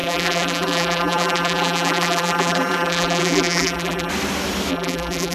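Road traffic: cars driving past on a dual carriageway, a steady wash of tyre and engine noise that eases off in the second half.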